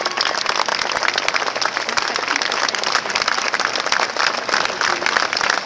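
Large crowd applauding, many hands clapping densely and steadily.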